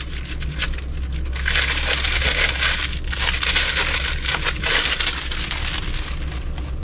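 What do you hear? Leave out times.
Plastic wrapping on a carbon-block water filter cartridge crinkling and tearing as it is peeled off by hand, in irregular bursts throughout.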